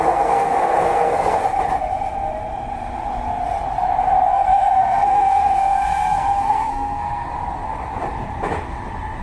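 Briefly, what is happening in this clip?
Toei Mita Line 6500-series electric train heard from its rear cab while accelerating.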